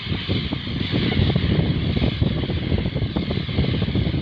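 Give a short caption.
A continuous high-pitched din from a large flock of terns calling together, over a steady rumble of wind on the microphone and surf.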